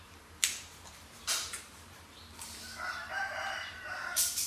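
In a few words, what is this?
rooster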